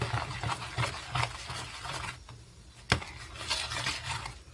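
Glue slime being stirred in a plastic bowl: irregular scraping and rubbing against the bowl, easing off a little past halfway, with a sharp knock about three seconds in and another near the end.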